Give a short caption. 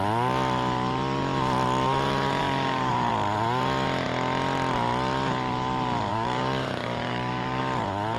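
Gas-powered string trimmer being pull-started.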